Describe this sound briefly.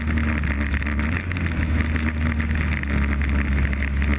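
Onboard sound of a 2.5 Liter Stock inboard hydroplane's four-cylinder engine running hard at racing speed, with wind and water noise.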